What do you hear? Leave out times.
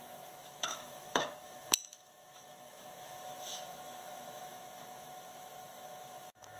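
A sharp chisel cutting through the small holding tabs of a CNC-cut wooden disc.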